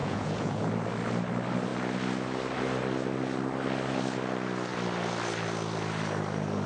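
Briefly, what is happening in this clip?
Single-engine floatplane's engine and propeller running on the water.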